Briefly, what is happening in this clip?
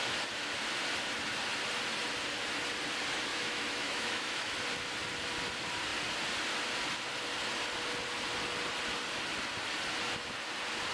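Christ Varius gantry car wash's drying blowers running: a loud, steady rush of air with a hum, as the dryer arch travels over the wet car.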